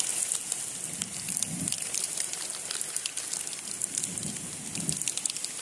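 Steady rain falling on wet pavement, with many sharp raindrop ticks close by.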